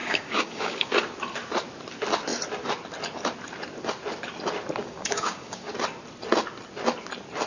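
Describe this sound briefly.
Close-miked chewing of grilled Korean beef with green onion kimchi.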